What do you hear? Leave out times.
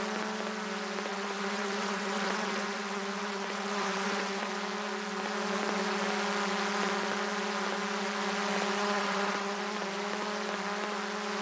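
DJI Mavic 2 Pro quadcopter's motors and propellers running steadily in flight, heard right beside them from a camera mounted on the drone: a loud, steady whine of several stacked tones that waver slightly in pitch.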